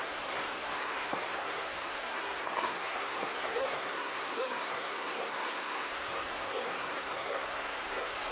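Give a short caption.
Shallow river rapids rushing steadily over rocks.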